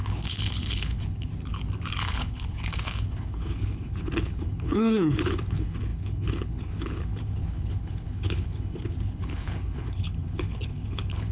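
Biting into the crisp crust of a deep-fried empanada, with loud crunches in the first three seconds, then close-up chewing of the pastry and pork filling. A short hummed "mmm" comes about five seconds in.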